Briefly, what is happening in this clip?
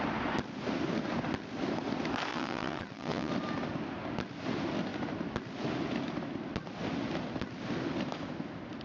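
Many fireworks and firecrackers going off at once.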